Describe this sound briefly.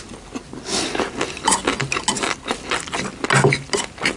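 Close-miked chewing and crunching of gimbap topped with stir-fried anchovies, wet mouth clicks throughout.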